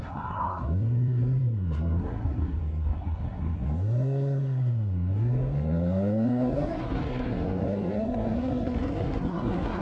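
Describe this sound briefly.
Nissan VQ V6 engine in a 240SX drift car revving up and falling back over and over, with the rear tyres squealing in long stretches as the car slides sideways through the turns.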